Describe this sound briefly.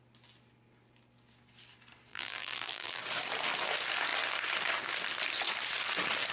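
Thin phone book pages being crumpled by hand into balls.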